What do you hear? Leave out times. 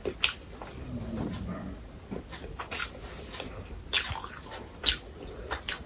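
Close-up eating sounds: chewing with wet mouth and lip smacks, heard as an irregular string of short sharp clicks.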